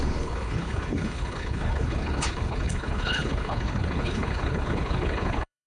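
Tractor engine running steadily as the tractor drives along a dirt track, a low rumble with a few faint rattles. The sound cuts off suddenly near the end.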